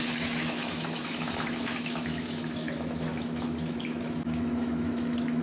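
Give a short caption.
Stovetop cooking: a steady hum with a few sharp metal clinks of a spoon against the kadai.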